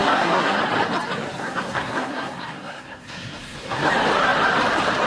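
Studio audience laughing in two swells, dipping about three seconds in before rising again.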